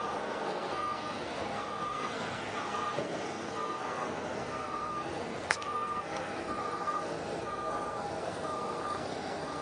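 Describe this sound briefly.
Airport belt loader's engine running while it is driven.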